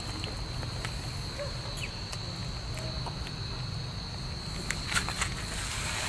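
Steady high-pitched drone of insects, with scattered soft clicks and a stretch of rustling about four and a half seconds in.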